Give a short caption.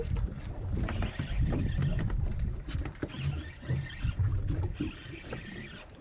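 Water slapping and lapping against the hull of a small boat at sea, in irregular low thuds and surges.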